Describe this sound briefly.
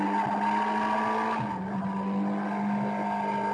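Ducati 1299 Panigale's V-twin engine pulling on track.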